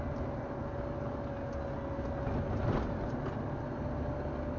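Car driving on a narrow road, heard from inside the cabin: steady engine and tyre rumble with a thin whine that creeps slightly up in pitch. A single short knock comes about three seconds in.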